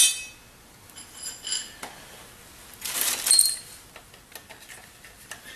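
Metal hand tools clinking and rattling against each other in three short bursts, one at the start, one about a second in and one about three seconds in, each with a brief high ring.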